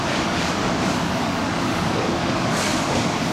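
Steady, even background hiss of room noise, with a few faint soft taps or rustles.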